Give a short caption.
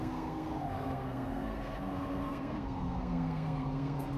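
Drift car's inline-six engine on the throttle, its pitch rising and falling again and again as the revs swing through the slides, over the hiss and squeal of tires sliding on the asphalt.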